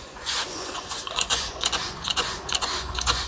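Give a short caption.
Plastic trigger sprayer from a Colin glass-cleaner bottle being squeezed again and again, each pump a short click with a brief spritz of mist, at an uneven pace.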